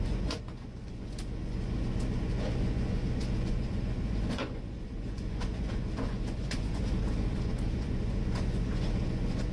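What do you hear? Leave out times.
Fishing boat's engine running with a steady low drone, with frequent sharp knocks and slaps as skipjack tuna hit and flap on the wooden deck.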